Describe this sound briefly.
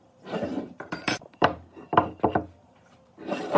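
Hand tools being handled on a wooden workbench.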